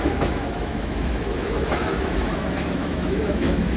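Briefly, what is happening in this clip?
Electric local train running along the tracks with a steady low rumble.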